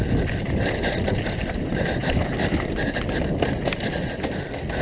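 Downhill mountain bike rolling fast over a loose, dusty dirt trail: steady tyre and wind rumble on the helmet-mounted microphone, with scattered clicks and rattles from the bike over bumps.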